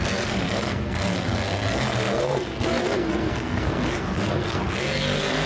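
Monster truck's supercharged V8 engine revving hard, the revs rising and falling repeatedly as it drives a freestyle run.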